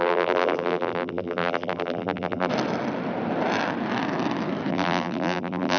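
F-35 fighter jet flying past with its afterburner lit: a steady, rushing jet roar with a few faint crackles in the second half.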